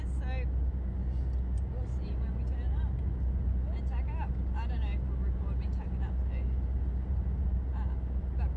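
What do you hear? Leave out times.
Steady low drone of road and engine noise inside a moving car's cabin.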